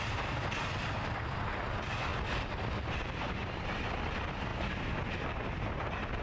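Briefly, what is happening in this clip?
Steady traffic rumble and wind noise on the microphone while riding through a road tunnel.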